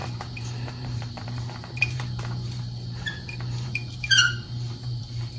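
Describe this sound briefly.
A small brass water valve's handle being turned by hand.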